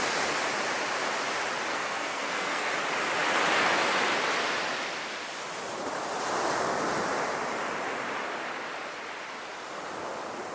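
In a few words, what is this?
surf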